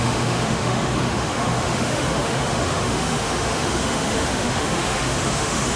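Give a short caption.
James Burns International BB38A Wire-O binding machine running with a steady mechanical hum.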